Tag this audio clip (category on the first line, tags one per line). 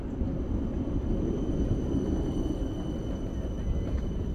Sound effects > Vehicles
tram
vehicle
rail